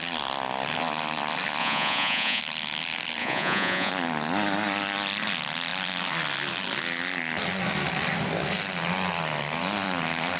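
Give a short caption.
Motocross bike engines revving hard and falling off again and again, their pitch rising and dropping as the throttle is worked through the corners, sometimes more than one bike at once.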